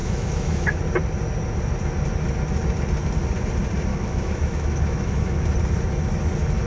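General Electric diesel-electric locomotive heard from inside its cab: a steady low engine rumble as the train runs along the track. Two brief high chirps about a second in.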